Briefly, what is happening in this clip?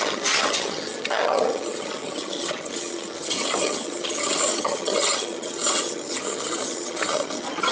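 A light bulb being screwed by hand into a plastic ceiling lampholder: faint scraping and small clicks of the bulb's threaded base turning in the socket.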